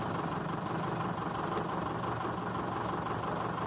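Bus engine idling steadily.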